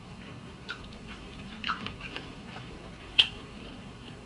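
Boiled crawfish being cracked and peeled by hand, with mouth noises of eating: scattered small wet clicks and crackles of shell, and one sharp crack about three and a half seconds in.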